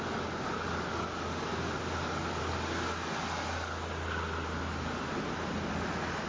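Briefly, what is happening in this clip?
NKF-class diesel railcar train pulling out, its engines running with a steady low drone over the noise of the coaches rolling past on the rails.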